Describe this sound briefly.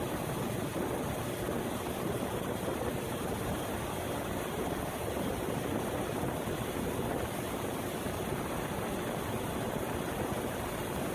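Coast Guard tender's engine machinery running steadily at idle, a continuous drone with a faint steady hum in it.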